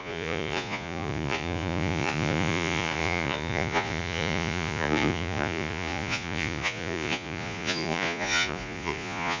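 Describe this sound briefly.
A large butcher's knife cutting beef on a wooden tree-trunk chopping block.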